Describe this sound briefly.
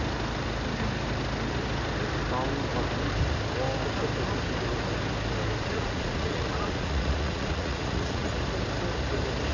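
Cars idling with a steady low engine hum, with faint indistinct voices in the background.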